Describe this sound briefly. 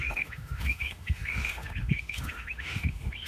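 Quail calling: short, high chirping notes repeated in quick clusters throughout.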